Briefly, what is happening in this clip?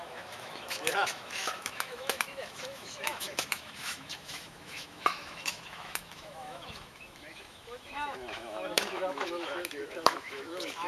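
Pickleball rally: paddles striking a plastic pickleball, sharp pops at irregular intervals.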